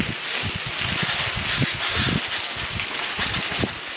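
Footsteps crunching on a gravel path, irregular thuds under a steady rustling hiss from the moving, hand-held microphone.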